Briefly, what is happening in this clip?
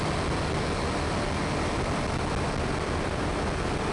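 A motorbike riding through city traffic: steady engine and road noise, heavily mixed with wind rushing over the microphone.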